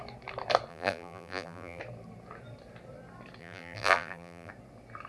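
Crinkling and clicking of the plastic packaging around a printer print head as it is peeled open and the head is lifted out of its plastic holder. There are several sharp crackles, with the loudest about four seconds in.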